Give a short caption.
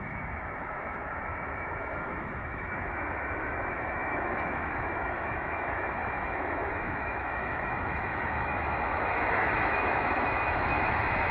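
Boeing 747 Dreamlifter's four turbofan engines at takeoff thrust through the takeoff roll and liftoff: a steady jet rumble with a high whine that grows louder as the aircraft approaches.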